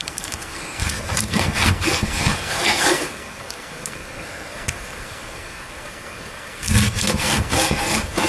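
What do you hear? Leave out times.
A large kitchen knife cutting sturgeon on a wooden chopping board. Sawing and scraping strokes through the flesh mix with knocks of the blade on the wood. They come in short clusters with pauses between.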